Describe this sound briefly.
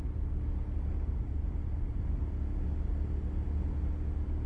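Royal Enfield 650 parallel-twin motorcycle engine running at a steady cruise, with wind rushing over the helmet-mounted microphone.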